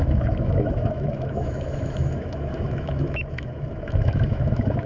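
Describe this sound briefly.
Underwater ambience: a steady low rush of water and air bubbles, with faint clicks scattered through.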